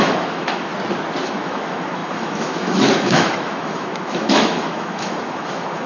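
Passenger train rolling slowly through the station, its wheels clacking over the points: three sharp clacks, the loudest two near the middle, over steady background noise.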